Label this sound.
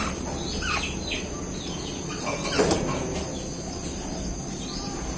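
oriole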